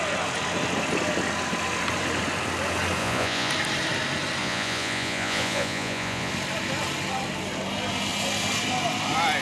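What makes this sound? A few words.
utility vehicle engine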